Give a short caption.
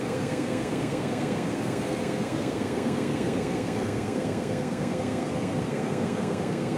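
Idling diesel coach buses with their engines and air-conditioning units running: a steady, even drone with a faint steady whine on top.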